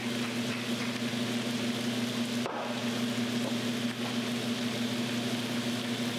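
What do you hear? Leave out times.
Onions, fennel and butternut squash sizzling steadily in chicken fat in a skillet, with a steady low hum underneath.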